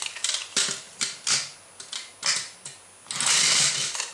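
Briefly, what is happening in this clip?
Toy compressed-air car: rapid hand-pump strokes charge its air tank.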